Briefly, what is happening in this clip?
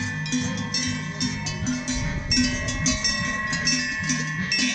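Large brass cowbells on grazing cows clanking and ringing continuously, several bells overlapping at uneven intervals as the cows move their heads.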